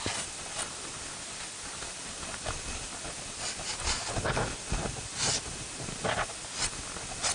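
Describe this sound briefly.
Pastel stick rubbed and scratched across pastel paper in several short clusters of strokes, over a steady faint hiss.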